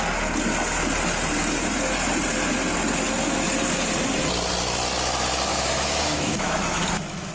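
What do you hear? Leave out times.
Diesel tractor engines running hard under load.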